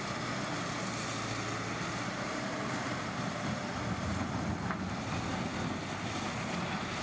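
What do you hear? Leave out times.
Caterpillar 992G wheel loader's large diesel engine working through a loading cycle, its pitch rising and falling as the machine backs up and turns, with a thin high whine above the engine throughout.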